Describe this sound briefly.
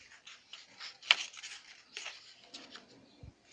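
Thick scrapbook paper strips being handled and shuffled: irregular rustling and sliding of stiff paper, in short bursts.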